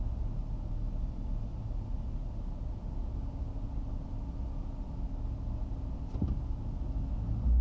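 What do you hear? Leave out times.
Vehicle engine idling steadily, heard from inside the cab.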